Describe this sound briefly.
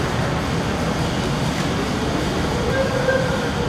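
Steady rumble of jet aircraft engines on an airport apron.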